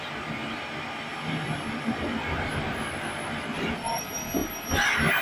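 Miele canister vacuum cleaner running steadily with a faint high whine. There are a few knocks about three and a half to four and a half seconds in, then a louder hiss near the end.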